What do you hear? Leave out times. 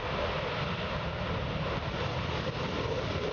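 F-22 Raptor's twin Pratt & Whitney F119 turbofan engines in afterburner as the jet lifts off and climbs steeply: a loud, steady rush of jet noise.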